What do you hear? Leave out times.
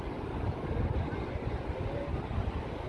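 Surf washing onto a sandy beach with wind rumbling on the microphone: a steady rushing noise with no clear pauses.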